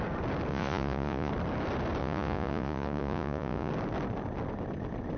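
Holden Commodore VT V8 doing a burnout: the engine is held at high revs with the rear tyres spinning on the pad. It makes a very loud, steady din that overloads the phone microphone.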